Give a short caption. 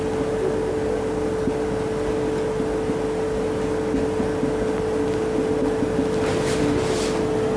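A steady low hum of room tone, with faint marker strokes on a whiteboard.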